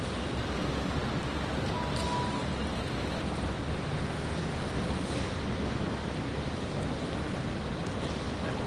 Station Hollands Spoor, Den Haag, Nederland - Station Hollands Spoor
Binaural recording made on a platform at Train station Hollands Spoor, The Hague.
The Hague, The Netherlands